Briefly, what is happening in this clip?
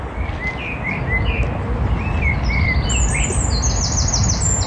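Small songbirds singing in repeated phrases of quick high trills and chirps over a steady low rumble.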